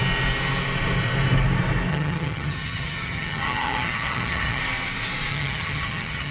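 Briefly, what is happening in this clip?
Peugeot Fox 49cc two-stroke moped engine running flat out at race speed, heard onboard, with heavy wind buffeting on the microphone.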